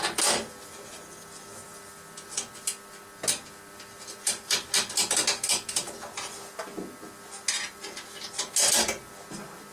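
Handling clicks and knocks as an MDF pulley is screwed to a metal stand with M6 screws: irregular small taps of metal and wood parts, a quick run of them in the middle and a louder clatter about eight and a half seconds in.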